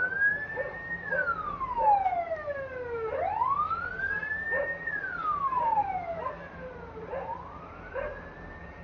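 Ambulance siren wailing: a slow rise in pitch, then a longer fall, repeating three times about four seconds apart, fading somewhat in the last cycle. A dog barks in short repeated yaps underneath.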